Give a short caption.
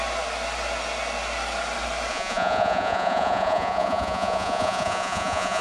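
Hot Tools Ionic hair dryer running steadily, blowing warm air to thaw a frozen refrigerator ice maker and its water supply line.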